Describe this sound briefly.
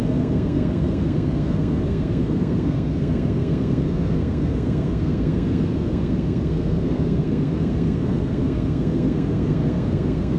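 Steady airliner cabin noise: the deep, even rush of the jet engines and airflow.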